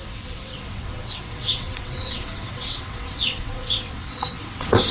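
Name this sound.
bird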